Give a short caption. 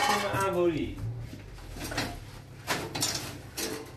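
Metal objects clattering and clinking as a tubular metal frame and other scrap are pulled and shifted out of a junk pile, with many sharp knocks at uneven intervals.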